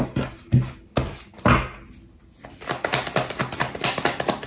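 A deck of tarot cards handled on a desk: a few sharp taps as stacks of cards are cut and set down, then from about three seconds in a rapid run of small clicks as the deck is shuffled.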